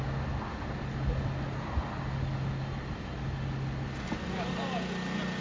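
Steady low hum of a vehicle engine running, with people talking in the background. A little over four seconds in, it gives way to a slightly higher, steadier hum.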